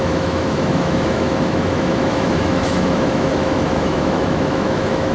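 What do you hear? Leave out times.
Steady mechanical hum, like a running machine or air-conditioning unit, with one constant mid-pitched tone through it and three faint short ticks spread across it.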